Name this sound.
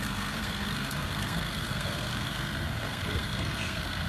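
blender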